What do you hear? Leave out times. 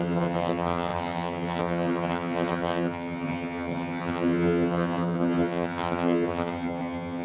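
Small motorbike engine running while riding.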